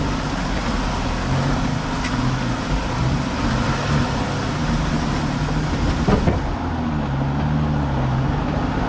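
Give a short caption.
Off-road vehicle running slowly over a rocky dirt trail: a steady low engine rumble with scattered light knocks.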